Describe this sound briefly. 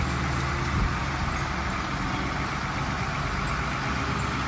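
Diesel dump truck engine running with a steady low hum as the truck tips its load of dirt.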